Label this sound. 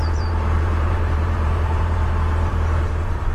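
boat engine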